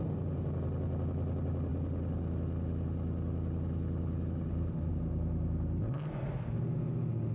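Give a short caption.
Ford Mustang Bullitt's 5.0-litre V8 starting, heard at its quad tailpipes.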